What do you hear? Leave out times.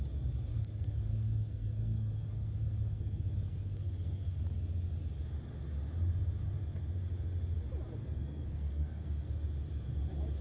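Steady low rumble of a bus on the move, heard from inside the cabin, with faint indistinct voices beneath it.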